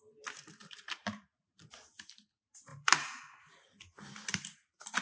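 Computer keyboard keys being pressed in short irregular bursts, scattered keystrokes with the sharpest about three seconds in.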